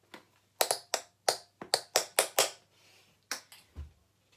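Metal taps on a pair of Bloch tap shoes clicking as the shoes are knocked together by hand, about ten sharp clicks in quick irregular succession, then one more. A dull thump near the end.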